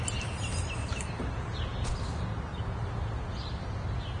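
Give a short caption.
Outdoor ambience of small birds chirping over a steady low rumble.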